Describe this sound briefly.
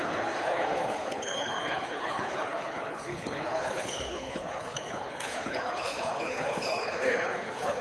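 Badminton being played on hardwood gym courts: many short, high sneaker squeaks, sharp racket strikes on shuttlecocks, and players' voices, all echoing in a big hall.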